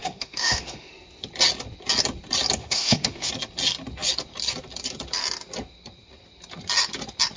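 Socket ratchet wrench clicking in short runs as its handle is swung back and forth, with brief pauses. It is turning the forcing screw of a homemade gear puller against a seized ATV brake drum.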